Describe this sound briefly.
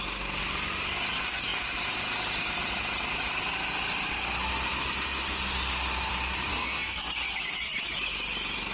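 Go-kart engine running hard with its tyres squealing on the indoor concrete track through the corners, heard onboard the kart as a steady, loud high-pitched squeal over the engine.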